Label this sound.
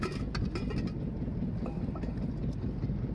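steel bowl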